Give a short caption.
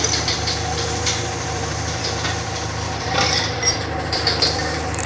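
Caterpillar wheeled material handler's diesel engine running steadily, with several short bursts of clanking and rattling scrap metal as it loads a gondola rail car.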